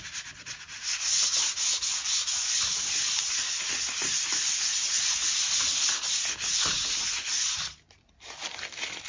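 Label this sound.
rubbing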